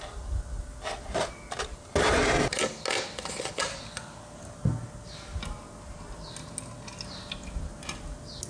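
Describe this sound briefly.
Handling noises from a small plastic desktop evaporative air cooler: scattered clicks and knocks as its plastic parts and filter cartridge are pulled out and set down.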